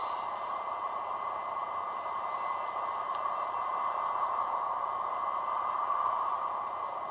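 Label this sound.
hiss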